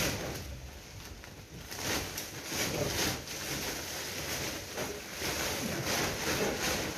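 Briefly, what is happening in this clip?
Large woven plastic rubble sacks rustling and crinkling as they are shaken open and handled for filling with demolition debris, with irregular crackles and knocks.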